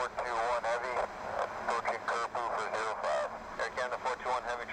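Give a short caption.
Steady jet engine noise from an EVA Air Cargo Boeing 777 freighter's GE90 engines as it turns onto the runway.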